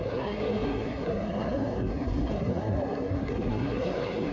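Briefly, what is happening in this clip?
DB Regio Talent diesel multiple unit passing over a level crossing.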